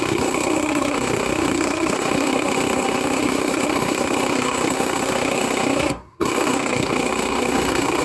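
Pneumatic air hammer with a chisel bit running in a rapid, continuous rattle against a Honda GX390 engine's crankshaft and pump mounting, working loose a seized pressure-washer pump. It stops briefly about six seconds in, then starts again.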